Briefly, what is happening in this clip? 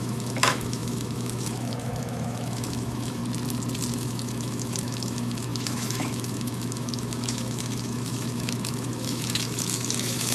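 A5 Japanese wagyu striploin searing in a cast iron skillet, its fat sizzling and crackling steadily over a low steady hum.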